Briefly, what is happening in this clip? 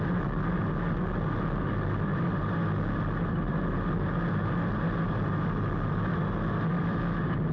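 Dirt track race car engine running steadily at speed, a continuous loud drone with only small changes in pitch.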